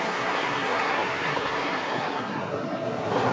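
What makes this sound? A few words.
ocean waves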